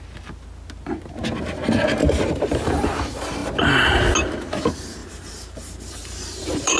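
A large folded cardboard game board being opened out and laid flat: cardboard panels sliding and rubbing against each other and the table, swelling about three and a half seconds in, with a sharp tap near the end.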